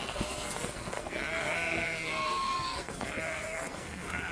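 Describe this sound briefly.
A flock of sheep bleating, several calls overlapping, each with a wavering, quavering pitch, over a steady outdoor hiss.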